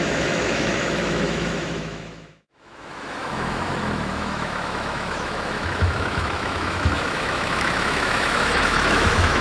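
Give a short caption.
The 2.25-litre indirect-injection diesel engine of a 1983 Land Rover Series III running steadily as the vehicle drives, with a tractor-like sound.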